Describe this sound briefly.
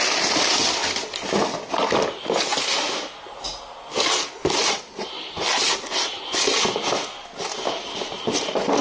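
Plastic packaging crinkling and rustling as a cardboard box is pulled out of a plastic mailer bag and its flaps are opened.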